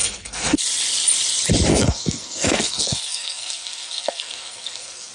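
Hot cooking oil sizzling in a pot, a steady hiss that fades toward the end, with a few knocks about one and a half to two and a half seconds in.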